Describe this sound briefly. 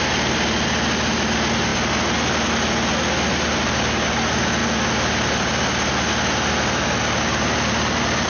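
Light propeller aircraft's engine and propeller droning steadily, heard inside the cockpit, over a steady rushing hiss.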